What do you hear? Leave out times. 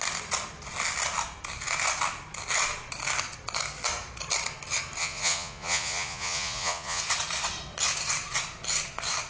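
Knife blade scraping along a cuttlefish bone, rasping off chalky shavings in quick repeated strokes.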